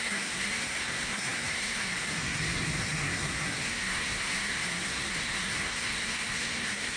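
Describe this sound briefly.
Heavy rain pouring steadily onto tree foliage and the ground, a dense even hiss.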